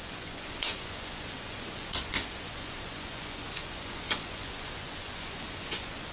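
Short sharp taps and clicks of hands striking each other and the body while signing: a loud one about a second in, a quick pair just after two seconds, and fainter ones near four and six seconds, over a steady microphone hiss.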